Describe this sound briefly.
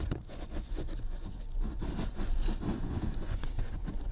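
Pleated cabin filter being worked down out of its housing past a plastic trim panel: plastic and filter frame scraping and crackling, with many small clicks and knocks.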